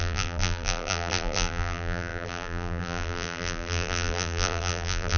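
Knife blade scraping the skin of a large cobia in quick, regular strokes, about five a second, descaling the fish, over a steady low hum.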